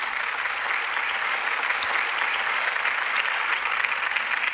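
An audience applauding steadily: many people clapping at once at the end of a speech. The clapping dies away just after the end.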